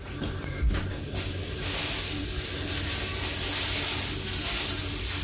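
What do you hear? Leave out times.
Muffled rustling and handling noise on the recording device while its lens is covered.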